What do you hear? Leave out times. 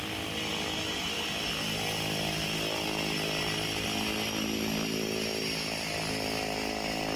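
Cessna 208B Grand Caravan's Pratt & Whitney PT6A turboprop running as the plane taxis: a steady propeller drone under a high turbine whine.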